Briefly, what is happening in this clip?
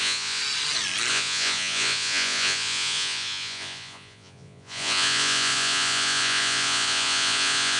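Corded rotary hammer drill boring into a brick pillar, running in long runs, its motor pitch rising as it spins up at each start.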